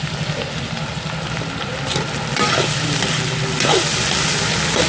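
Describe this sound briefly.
Onions and capsicum sizzling in a hot iron kadhai just after soy sauce is poured in.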